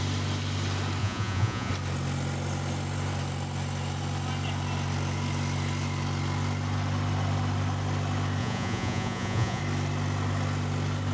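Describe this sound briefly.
Farm tractor engine running steadily, heard from the driver's seat, as it pulls a tillage implement through loose soil to form raised beds.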